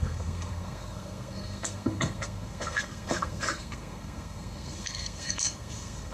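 Light metallic clinks and ticks as the piston is pushed down by hand into the cylinder bore of a Briggs & Stratton engine: a quick run of taps about two seconds in and another short cluster near the end, the last tick the loudest.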